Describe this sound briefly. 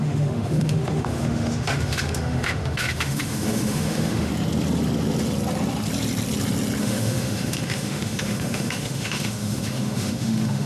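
Running water from a hose splashing over metal hydraulic jack parts held under the stream as they are rinsed, with occasional sharp knocks of the parts.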